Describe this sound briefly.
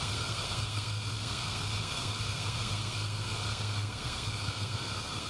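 Car driving steadily at road speed: constant tyre and road noise with a low engine drone.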